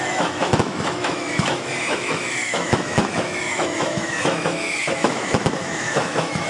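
Aerial fireworks going off in a rapid series of bangs and crackles, with high whistles sliding slowly down in pitch.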